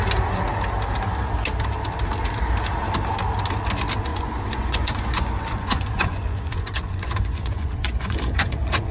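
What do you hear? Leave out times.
Scattered sharp clicks and small rattles of screws being worked loose by hand from a truck's plastic dashboard trim panel, over a steady low rumble.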